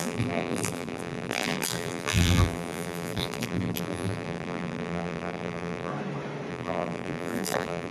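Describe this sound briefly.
Light metallic clinks and knocks of thin aluminium bracket strips being handled and set down on a wooden workbench.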